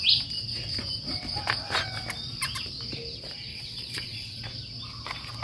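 A steady high-pitched insect drone, like crickets, with scattered faint scuffs and clicks; a repeating sharp chirping call ends with its last two chirps right at the start.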